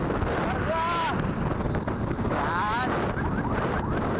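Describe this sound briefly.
Heavy wind buffeting on a bike-mounted camera's microphone while riding at speed.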